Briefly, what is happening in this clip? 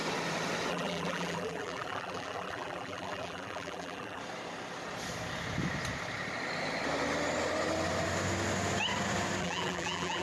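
Aerial ladder fire truck maneuvering.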